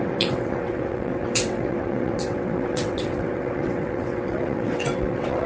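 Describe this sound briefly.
Close-up eating sounds: wet chewing and mouth smacks with many sharp little clicks, as cooked mussels are pulled from their shells by hand and eaten. A steady low hum runs underneath.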